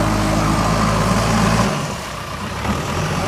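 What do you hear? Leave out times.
JCB 3DX backhoe loader's diesel engine running steadily as the machine works soil with its front loader bucket.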